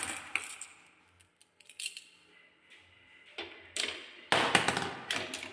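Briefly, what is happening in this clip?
Many glass marbles rolling and clattering along wooden marble-run tracks and spirals: a dense run of quick clicks and rattles as the marbles knock against the wood and each other.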